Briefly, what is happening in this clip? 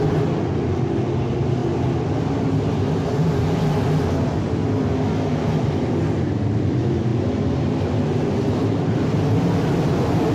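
A pack of IMCA Modified dirt-track race cars racing around the oval, several V8 engines running loud and unbroken together as the field circulates.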